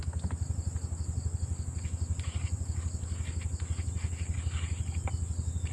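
Steady high-pitched insect chirring, cricket-like, with faint scattered scrapes and taps of a pestle mashing tamarind sauce in a shallow mortar.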